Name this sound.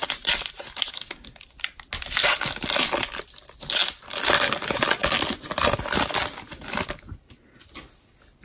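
card pack wrapper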